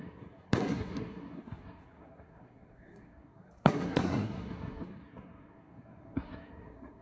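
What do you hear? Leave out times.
Aerial fireworks shells bursting overhead.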